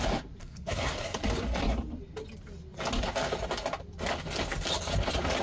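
Groceries and water bottles being handled and packed into a portable 12 V fridge: irregular runs of small clicks, knocks and rustles, broken by short pauses.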